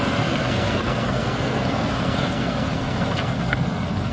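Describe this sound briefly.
2017 New Holland C238 compact track loader's diesel engine running steadily while the machine drives about on its rubber tracks.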